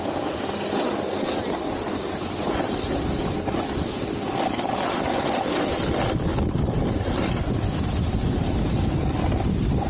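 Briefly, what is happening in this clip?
Snowboard scraping and chattering over hard, icy snow during a run, with wind rushing over the microphone.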